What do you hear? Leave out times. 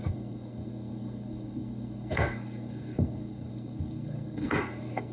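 A kitchen knife knocking on a wooden cutting board as strawberries are sliced, with clinks of cutlery against a plate. About a dozen sharp knocks and clinks come at uneven intervals.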